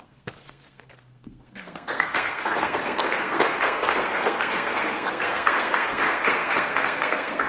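A few faint clicks in a short lull, then audience applause breaks out about one and a half seconds in and carries on steadily.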